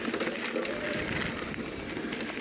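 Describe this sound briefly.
Mountain bike rolling over dirt and rock singletrack: tyre noise with rattles and knocks from the bike over bumps. A wavering buzz from the rear freehub comes and goes as the rider coasts.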